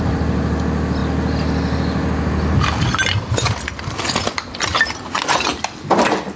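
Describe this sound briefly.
An engine running steadily at idle.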